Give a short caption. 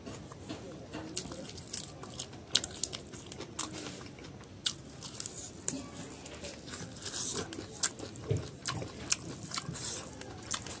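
A person chewing a mouthful of boiled pork fat and rice, eaten by hand: a steady run of short, sharp, wet mouth clicks.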